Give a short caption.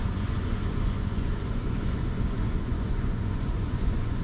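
Swaraj 733 FE tractor's three-cylinder diesel engine running steadily while driving on the road, a constant low hum with no change in pace.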